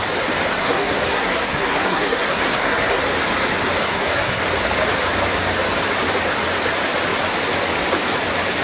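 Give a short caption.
Shallow rocky river running over stones and riffles: a steady rushing of water.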